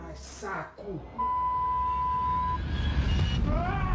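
A pitched cry that falls steeply in pitch, then a steady high beep held for just over a second, then a rising yell starting near the end, a frightened person in a darkened elevator.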